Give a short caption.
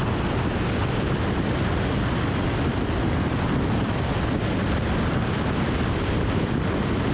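Steady, loud rush of wind on an outside-mounted camera's microphone as a Porsche 944S runs at speed, mixed with the car's engine and tyre noise.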